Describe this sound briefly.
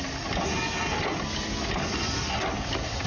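Replica Fardier du Cugnot steam carriage running under steam.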